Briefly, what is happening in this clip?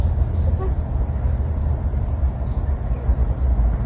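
A steady, high-pitched chorus of insects calling without a break, over a low steady rumble.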